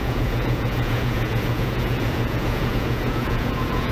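Steady low rumble and hiss with a constant low hum underneath, even throughout, with no distinct events.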